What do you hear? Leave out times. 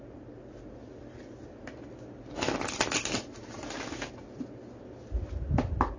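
Oracle cards being shuffled by hand: soft ticking.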